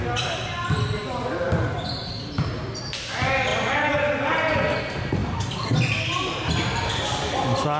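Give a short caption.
A basketball bouncing on a hardwood gym floor amid players' and spectators' voices and calls, echoing in a large gymnasium.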